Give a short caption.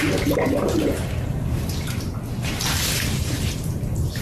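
Wet dyed silk garments being squeezed and wrung out by hand in a sink of water, with splashing and dripping.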